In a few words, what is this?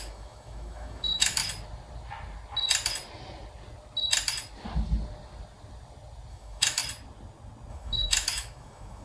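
charcoal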